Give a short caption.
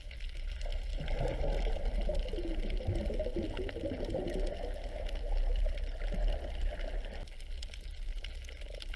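Water noise heard through an underwater camera: a steady low rumble.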